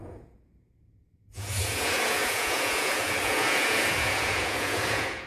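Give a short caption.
Air hissing out of a party balloon through its neck held between the fingers as the balloon deflates.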